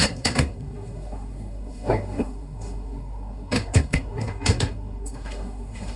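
Glass mugs being set down on the wire tier of a metal dish drying rack: light clinks and knocks in a few short clusters, at the start, about two seconds in, and again around four to five seconds.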